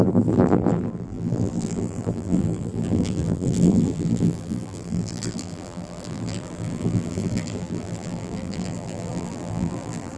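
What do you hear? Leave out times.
Strong, gusty wind buffeting the microphone: a low, rough noise that swells and fades in surges.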